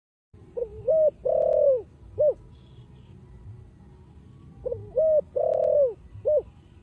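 Spotted dove cooing: two identical phrases about four seconds apart, each of two short notes, a longer note that falls at its end, and a short closing note.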